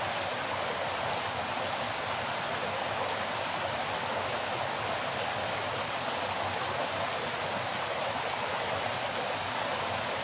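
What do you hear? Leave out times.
Running water rushing steadily, as of a stream, with no breaks or separate events.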